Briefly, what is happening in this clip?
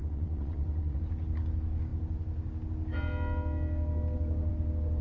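Sustained bell-like tones held over a low steady hum.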